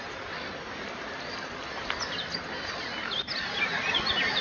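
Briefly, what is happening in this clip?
Steady outdoor hiss with a few faint bird chirps.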